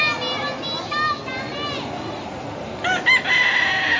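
A rooster crowing twice: a first crow of short rising-and-falling notes, then a second starting about three seconds in, ending in a long held note that drops away at the close. A steady background rush runs underneath.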